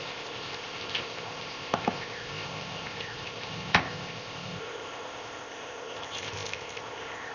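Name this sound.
frying food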